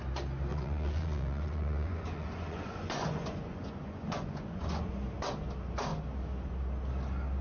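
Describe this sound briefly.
A 3 ft steel pry bar levering and knocking against the lock stile of an Xpanda steel expanding security gate, trying to force it open: irregular metallic clanks and knocks.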